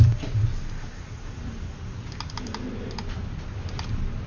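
Typing on a computer keyboard: scattered key clicks, then a quick run of keystrokes about two and a half seconds in. A few low thumps near the start are the loudest sounds.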